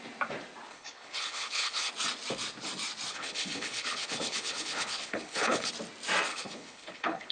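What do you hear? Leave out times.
Small brush scrubbing a cast metal part in a tub of foamy degreaser, in long runs of quick back-and-forth strokes with short pauses. A few sharp knocks of the part or tool against the tub.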